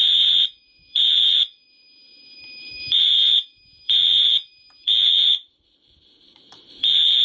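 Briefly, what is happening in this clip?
Wheelock AS horn strobe sounding on a Silent Knight SK-2 panel with Wheelock synchronization switched on.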